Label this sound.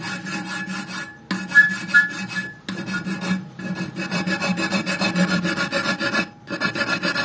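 file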